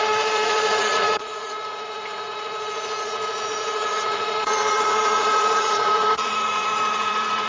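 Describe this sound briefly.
Combination jointer-planer running, its spinning cutterhead shaving boards fed over it.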